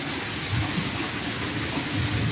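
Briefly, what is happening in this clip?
Wind rumbling on the microphone over a steady outdoor hiss.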